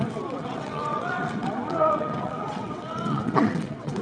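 Boys' voices shouting and calling to one another across a football pitch during play, with some calls held long. A single sharp knock about three and a half seconds in.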